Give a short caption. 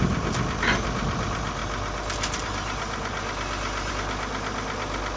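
An engine running steadily, with a few sharp knocks.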